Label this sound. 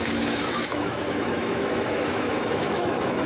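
machine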